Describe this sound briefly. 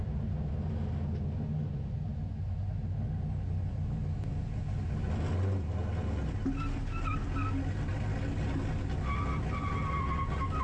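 Race-built car's engine running steadily at low speed as it rolls along, a deep, loud rumble heard from inside the stripped, roll-caged cabin.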